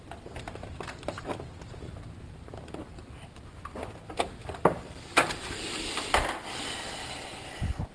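Handling noise from plugging an AV cable into a TV: scattered light clicks and knocks of plugs and cables, with a few sharper clicks and a stretch of soft rustling in the second half.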